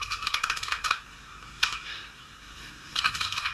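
Typing on a computer keyboard. A quick run of keystrokes comes first, then a single keystroke about one and a half seconds in, then another fast run near the end.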